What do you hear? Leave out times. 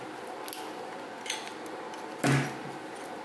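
Hand wire strippers clicking and snapping as they cut and pull the insulation off the ends of lamp cord wires. It makes a handful of short sharp clicks.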